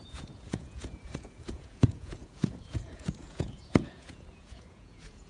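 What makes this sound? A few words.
horse hooves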